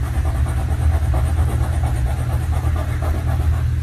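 Felt-tip marker colouring in squares on paper: faint, quick repeated scratchy strokes.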